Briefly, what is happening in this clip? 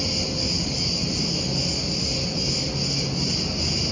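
Crickets chirping in a steady, high, rapidly pulsing trill, with a low steady rumble underneath.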